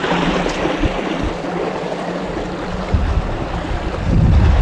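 Shallow creek water rushing over rocks below a concrete culvert, a steady hiss. From about three seconds in, a low wind rumble on the microphone grows and becomes the louder sound near the end.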